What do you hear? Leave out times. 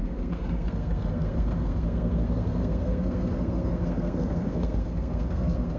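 HO-scale model train running along the track: a steady motor whir with the rumble of wheels on the rails.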